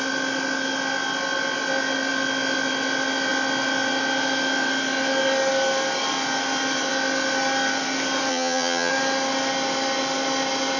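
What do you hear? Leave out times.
1995 TOS Hostivar BUB 50 universal cylindrical grinder running under power: a steady mechanical hum with a whine above it.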